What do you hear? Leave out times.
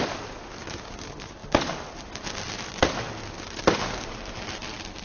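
Jorge 'Orient' ground fountain firework.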